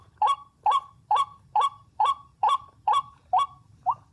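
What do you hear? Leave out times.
White-breasted waterhen 'kwak' call played on a loop from a speaker as a lure.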